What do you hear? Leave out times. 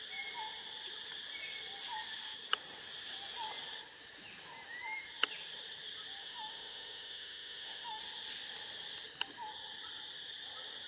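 Steady chorus of forest insects.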